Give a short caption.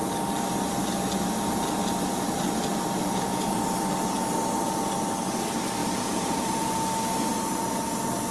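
Lathe running, turning a steel electric-motor rotor shaft without cutting while its runout is checked with a dial indicator: a steady machine whine of two close tones over a hiss.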